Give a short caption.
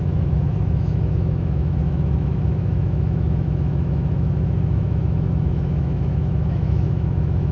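Steady low rumble of a moving vehicle heard from inside the cabin, running evenly without change.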